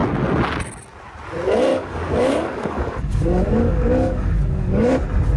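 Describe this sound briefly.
The naturally aspirated V8 of a Mercedes C63 AMG Black Series, heard from inside the cabin, revving up in quick repeated surges as the rear wheels spin and the car slides sideways on ice.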